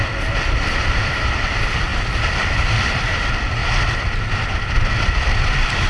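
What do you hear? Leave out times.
Wind buffeting the microphone of a wingfoiler's body-mounted action camera, with water rushing past the board and a faint steady whine underneath.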